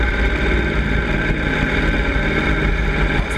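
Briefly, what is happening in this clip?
Yamaha Super Ténéré's parallel-twin engine running at a steady riding speed. Its even drone is mixed with wind and road noise.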